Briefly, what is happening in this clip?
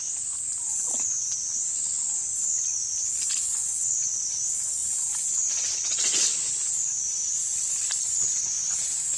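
A steady high-pitched insect chorus drones throughout.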